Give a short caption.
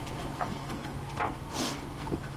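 Bedding being smoothed and tucked onto a hospital bed: fabric rustling with several sharp knocks and bumps against the mattress and bed frame.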